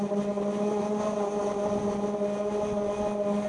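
Hand-held power sander running steadily against a car door's painted metal panel, giving a continuous pitched hum.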